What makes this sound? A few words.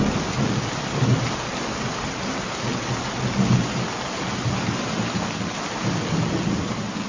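thunderstorm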